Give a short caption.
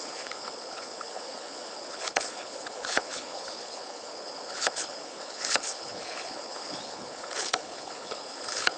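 Knife cutting onion and mushrooms on a small chopping board, sharp irregular taps about a dozen times, over the steady hiss of a gas camping stove under a steaming pot of water.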